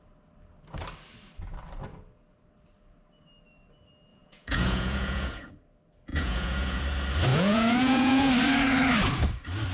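FPV quadcopter's electric motors and propellers spinning up: after a couple of faint knocks, the motors start about halfway through, rise to a high whine, drop off briefly, then climb again and hold a steady loud whine.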